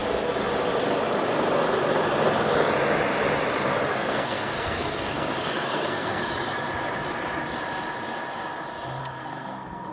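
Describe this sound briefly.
Older electric band sawmill sawing a log lengthwise into a board.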